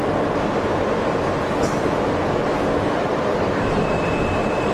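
New York City Subway Q train running through an underground tunnel: the steady rumble of wheels on rail and the train's running gear, heard from inside the front car. A thin, high steady tone joins it near the end.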